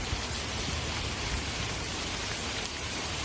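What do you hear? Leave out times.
Torrential hurricane rain pouring down in strong wind: a loud, steady rushing hiss with a low, uneven rumble underneath.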